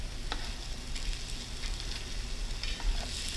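Chopped chili and capsicum scraped off a cutting board with a spoon into a hot pan of frying kangaroo meatballs and bacon, the pan sizzling steadily. A few short scrapes of the spoon, about half a second in and again near the end.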